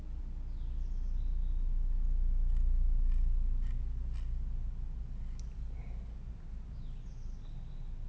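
Low background rumble that swells in the middle and eases off again, with a few faint scattered clicks.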